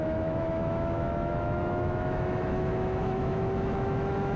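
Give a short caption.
Suzuki GSX-R sportbike ridden flat out.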